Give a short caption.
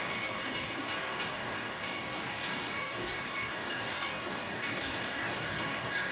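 A freight train of tank cars rolling past, its wheels rumbling and clattering steadily on the rails.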